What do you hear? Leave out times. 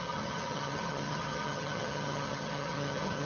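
10 W WeCreat Vista diode laser engraver starting a job.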